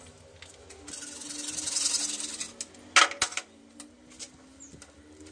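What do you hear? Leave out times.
CPVC pipe and fittings being handled and worked.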